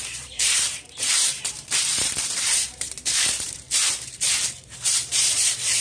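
A broom sweeping a rough ground surface in quick, repeated scratchy strokes, about two a second.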